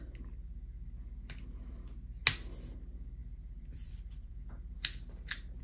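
Several sharp clicks of a multitool's implements being opened and snapped shut, the loudest about two and a half seconds in, over a faint steady low hum.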